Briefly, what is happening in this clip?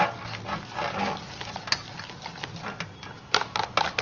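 Utensils scraping and tapping against mixing bowls as cake batter is stirred by hand.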